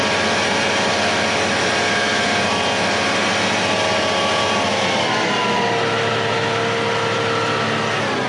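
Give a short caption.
Tractor diesel engine running steadily, heard from inside the cab.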